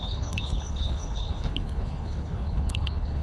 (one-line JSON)
{"title": "Friedhof Columbiadamm, Berlin, Deutschland - cemetery, spring ambience, water bassin, drops", "date": "2019-04-19 09:15:00", "description": "water bassin, dripping tap, cemetery Friedhof Columbiadamm, spring ambience\n(Sony PCM D50, Primo EM172)", "latitude": "52.48", "longitude": "13.41", "altitude": "50", "timezone": "Europe/Berlin"}